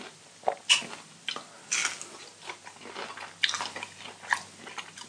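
A person chewing and biting food close to the microphone: quiet, irregular crunchy bites and mouth sounds, with no speech.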